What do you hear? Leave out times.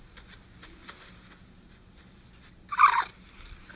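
Two meows from Google's 3D augmented-reality cat.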